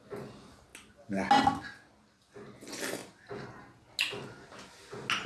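Metal dishes clinking and clattering on a table: a steel pot and metal plates being handled, with the loudest clatter about a second in and a few shorter sharp clicks later.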